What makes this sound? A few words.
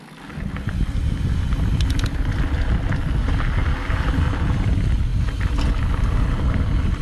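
wind noise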